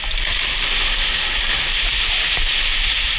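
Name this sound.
airsoft gun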